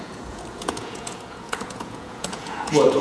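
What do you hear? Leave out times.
Typing on a computer keyboard: scattered, irregular key clicks as a line of code is entered.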